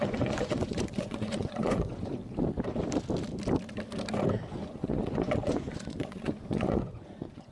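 Single sculling boat being rowed: oars and sliding seat working in a steady stroke over water rushing past the hull, with a louder knock and splash about every two and a half seconds, one per stroke. The sharpest knock comes right at the start.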